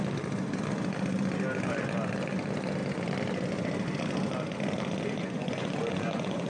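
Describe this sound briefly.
Rally cars idling steadily, with people talking in the background.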